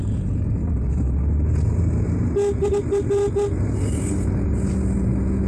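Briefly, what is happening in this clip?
Engine and tyre noise heard from inside a moving car on a wet road, a steady low rumble.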